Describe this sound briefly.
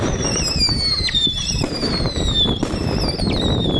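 Fireworks firing a long run of whistling shots.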